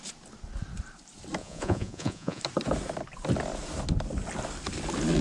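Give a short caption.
Scattered clicks and knocks.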